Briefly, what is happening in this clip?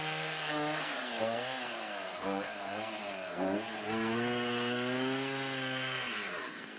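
Chainsaw running, its pitch swooping up and down again and again as it is revved, with longer, lower steady stretches between.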